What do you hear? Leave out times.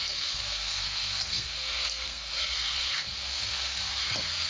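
Vegetable chow mein noodles sizzling as they are stir-fried and tossed in a steel kadai, a steady frying hiss. Occasional scrapes and clinks of the steel spatula against the pan break through it.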